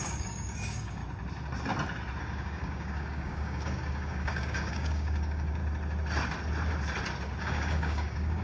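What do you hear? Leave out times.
Distant garbage truck running with a steady low rumble, with several short sharp sounds from the truck spread through it.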